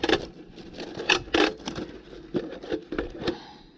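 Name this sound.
keep net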